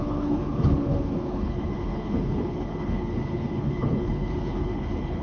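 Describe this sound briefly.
Bombardier Class 378 Electrostar electric train running, heard from inside the carriage: a steady low rumble from wheels and track.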